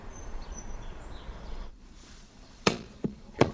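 Outdoor ambience with a few faint high chirps, then wooden xiangqi pieces set down on the board: two sharp clacks about three-quarters of a second apart, with a lighter tap between them.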